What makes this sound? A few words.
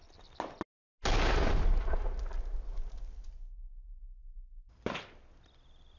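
revolver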